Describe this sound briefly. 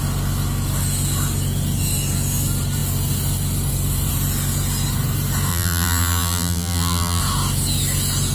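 Surgical suction hissing steadily through its tip in the mouth, over a low steady hum of operating-room equipment.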